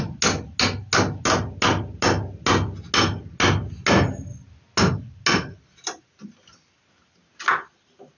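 A hammer drives a nail into an old wooden barn beam with a steady run of about fourteen blows, about three a second. The blows stop about five and a half seconds in, and a few lighter knocks follow. The nail is hard to drive: the wood is as hard as iron and the nail does not go through.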